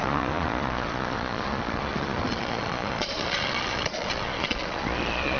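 Trick scooter wheels rolling over stone paving tiles, with a few sharp clacks in the second half.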